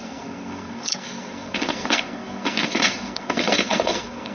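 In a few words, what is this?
cat eating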